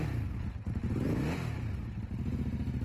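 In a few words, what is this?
motorcycle exhaust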